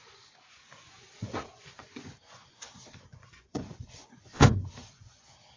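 Several knocks and clicks from hands handling a plastic car vacuum cleaner and its power cord, the loudest knock about three-quarters of the way through; the vacuum is not running.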